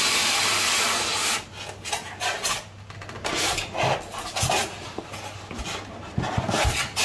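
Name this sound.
styrofoam packaging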